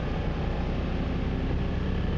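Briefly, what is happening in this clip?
Maxi-scooter engine running while riding.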